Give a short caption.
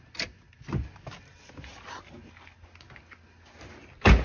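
A run of scattered sharp clicks and knocks.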